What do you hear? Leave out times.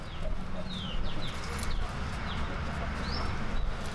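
Chickens clucking in the background over a steady low rumble.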